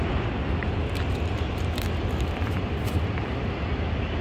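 Steady rush of a shallow river running over stones, mixed with a low hum of traffic, and a few faint clicks.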